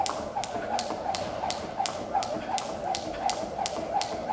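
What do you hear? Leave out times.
Jump rope slapping a concrete floor in a fast, steady rhythm as the jumper skips continuously, each turn a sharp tap.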